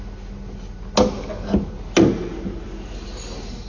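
Hood of a 2022 Mercedes-Benz GLE 350 being released and lifted open: a click, then two loud metallic clunks about a second apart with a smaller knock between them, the second ringing briefly.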